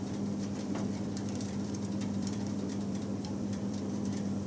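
Salted himemasu (kokanee salmon) fillets sizzling steadily on the wire rack of a countertop grill as they are turned over with chopsticks, with a few faint light clicks against the rack over a low steady hum.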